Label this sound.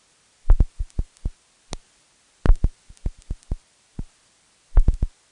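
boat deck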